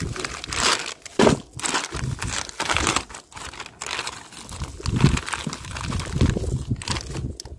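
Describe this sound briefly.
Plastic bags crinkling and rustling as frozen shad bait is handled, broken by a few sharp clicks and knocks. Later, more knocks as the plastic tackle box is opened.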